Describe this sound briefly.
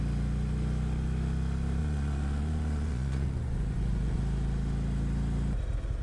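Harley-Davidson touring motorcycle's V-twin engine running under way, with wind noise.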